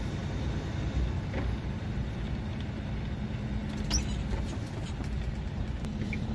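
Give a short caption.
Diesel engine and road noise of an International LT625 semi-truck cruising steadily, heard from inside the cab as a continuous low drone with a few faint clicks.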